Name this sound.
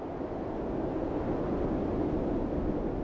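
noise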